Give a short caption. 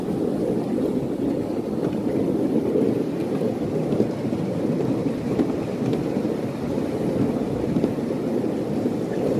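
Miniature railway train running along its track, a steady rumble of wheels on rail heard from a riding car.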